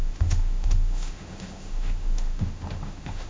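Computer keyboard keys being pressed in an irregular run of soft clicks and taps while a line of code is entered.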